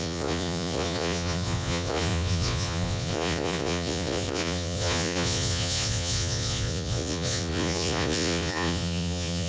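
A wooden spoon stirs a thick, well-roasted tomato, chilli and spice masala in an aluminium pot, with scattered knocks and scrapes of the spoon against the pot. Under it the paste sizzles softly as it fries in oil, over a steady low hum.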